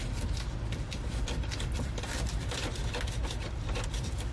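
Light, irregular metallic clicking and rattling, a few clicks a second, from a socket ratchet and wrench loosening the bolt that joins the brake booster pushrod to the brake pedal.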